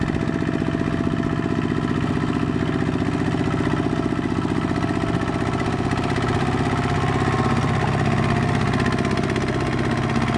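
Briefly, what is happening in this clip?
Tractor engine running steadily throughout, its pitch shifting slightly.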